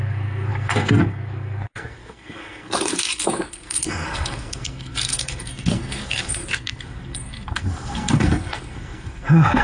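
Metallic clinks and rattles of tools and hardware being handled, with scattered sharp knocks, the loudest about half a second in.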